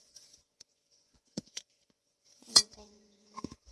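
Scattered knocks and clinks of things handled on a tabletop while a lump of Play-Doh is worked by hand. The sharpest click comes a little under three seconds in and is followed by a brief steady hum.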